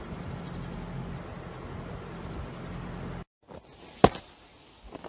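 Steady blizzard wind noise with a low, even hum under it. It cuts off abruptly about two-thirds of the way in. A quieter stretch follows, with one sharp knock about a second later and a few softer knocks after it.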